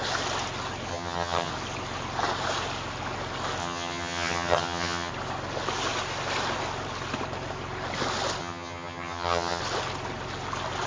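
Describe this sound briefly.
An old wooden fishing boat's engine running with a steady low drone.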